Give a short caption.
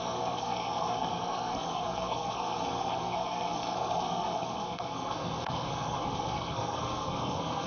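Steady trickle of water circulating in a 65-gallon aquarium.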